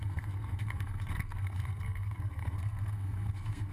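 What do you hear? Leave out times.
Rally car engine running hard, heard from inside the cockpit, with revs rising and falling as it changes gear along a gravel stage.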